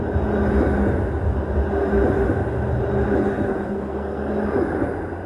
Sound effects > Vehicles
A recording of a tram passing by on Insinöörinkatu 41 in the Hervanta area of Tampere. It was collected on November 12th in the afternoon using iPhone 11. The weather was sunny and the ground was dry. The sound includes the whine of the electric motors and the rolling of wheels on the tracks.